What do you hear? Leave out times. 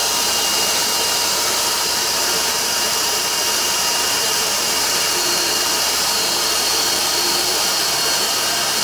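Deckel-clone D-bit grinder running, its diamond wheel grinding the relief on a four-flute carbide end mill, with a dust-extraction vacuum running at the front of the machine. The sound is a steady, even rush with a thin high whine over it.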